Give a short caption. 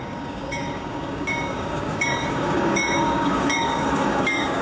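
CSX diesel locomotives on a light engine move approaching and passing close by, getting steadily louder.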